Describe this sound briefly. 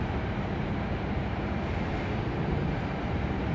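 Dassault Falcon 2000EX's twin Pratt & Whitney PW308C turbofans at takeoff power: a steady jet rush with a high whine that slowly falls in pitch.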